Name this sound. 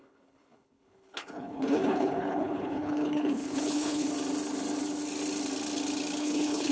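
lathe sanding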